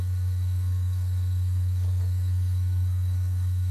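Steady low electrical hum, one unchanging low tone, on the recording.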